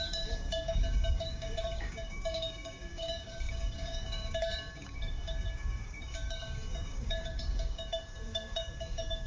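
Metallic bell-like tones ringing and tinkling, one lower ring recurring again and again under many short higher chimes, over a low rumble.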